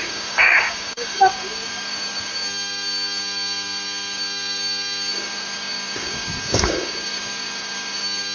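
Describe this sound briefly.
A steady electrical hum made of several fixed tones, with a few brief faint sounds rising above it.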